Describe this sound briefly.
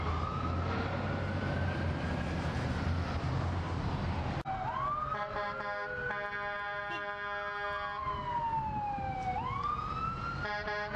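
Fire-truck mechanical Q sirens winding up and coasting down over and over, each cycle rising quickly.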